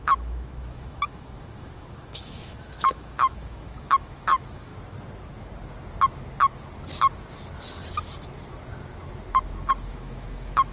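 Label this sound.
toad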